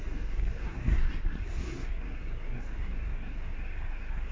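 Low, steady rumble of a bus's engine and running gear heard from inside the passenger cabin, with a louder swell about a second in.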